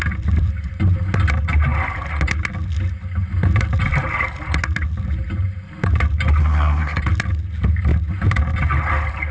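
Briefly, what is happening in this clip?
Water and air rushing past a rigger-mounted camera on a single scull being rowed.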